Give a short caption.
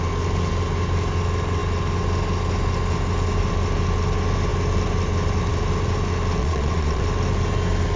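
Diamond DV20 Katana's Rotax 912 flat-four engine and propeller running at a steady speed, heard inside the cockpit.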